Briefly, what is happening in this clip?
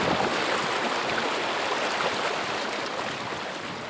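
Wind and the rush of breaking waves and water past a small sailboat under way in a rough sea, with wind on the microphone.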